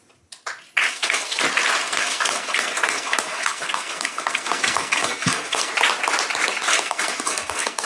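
An audience applauding: after about a second of quiet, many people start clapping at once, and the applause keeps going steadily.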